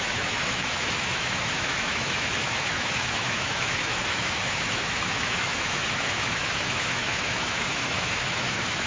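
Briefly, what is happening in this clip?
Steady rain falling: an even hiss with nothing standing out from it.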